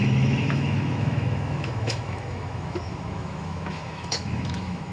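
Steady low background hum, strongest at the start and slowly fading, with a few light clicks and taps as small phone parts are handled on a rubber repair mat.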